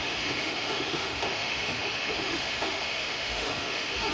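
Automatic lighter-fluid filling and capping line running: a steady mechanical hiss with a sharp click about every second and a half.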